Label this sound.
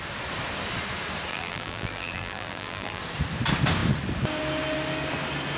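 engine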